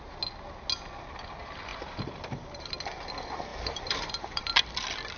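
Scattered light clicks and clinks of small hard objects, most of them bunched about four to five seconds in, over a steady low background hum.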